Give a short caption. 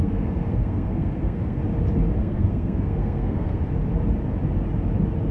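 Airbus A320-214 cabin noise heard from a window seat over the wing while descending on approach with flaps extended: a steady, deep rush of engine and airflow noise with a faint steady hum. A few faint clicks come through now and then.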